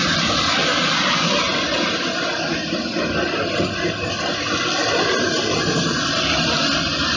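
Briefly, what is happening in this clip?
Hornby OO gauge model steam locomotives (LMS Stanier Class 5s) running round the layout, their motors and wheels on the track making a steady rushing noise.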